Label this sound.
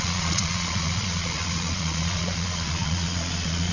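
background noise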